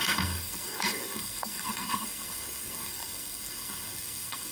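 A few small clicks and taps as multimeter probes are handled and touched onto a TV circuit board, with one sharper click about a second in, over faint room tone.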